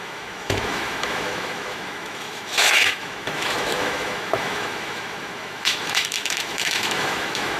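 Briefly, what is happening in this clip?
A ripe watermelon being cut and handled on a metal pan.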